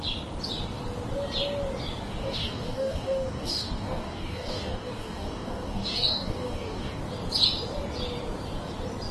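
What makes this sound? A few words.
bird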